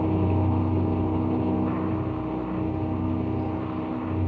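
Military convoy vehicle's engine running steadily on the move, a constant drone with road noise.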